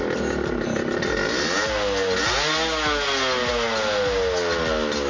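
Yamaha RX-Z's single-cylinder two-stroke engine, freshly rebuilt and running through a four-speed model's silencer. The throttle is blipped once about one and a half seconds in, and the revs then sink slowly back toward idle.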